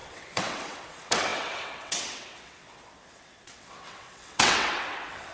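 Hand strikes slapping against a karateka's body and gi to test her tension in Sanchin stance: five sharp slaps with a longer gap in the middle, each echoing around a large hall.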